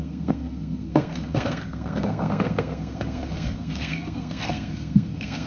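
Fingers squishing and stirring a wet baking-soda paste in a bowl, with soft scraping and scattered small clicks, and a single sharp knock about four and a half seconds in, over a steady low hum.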